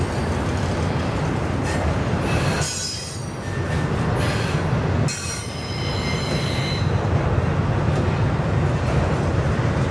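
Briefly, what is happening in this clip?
Double-stack intermodal container train rolling past: a steady loud noise of steel wheels on rail, with high-pitched wheel squeal that comes and goes. The noise dips briefly a few times.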